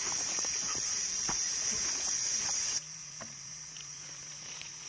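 Insects buzzing in a steady high-pitched chorus, with footsteps crunching on dry, burnt leaf litter over the first three seconds. About three seconds in the sound drops abruptly; the footsteps stop and the insect buzz goes on more faintly.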